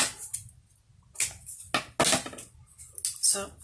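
Handling noise from a small twine-tied bundle of paper note cards: about five short, crisp paper-and-card sounds spread over four seconds, with quiet gaps between them.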